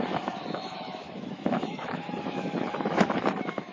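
Pitch-side sound at a football match: wind buffeting the microphone, with scattered knocks, claps and distant voices calling from players and a small crowd. The sound fades out near the end.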